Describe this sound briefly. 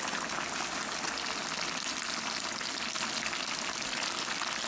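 Beef short ribs braising in a pot of soy-based sauce, the liquid bubbling and crackling steadily as it reduces.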